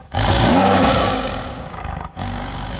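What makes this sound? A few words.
dog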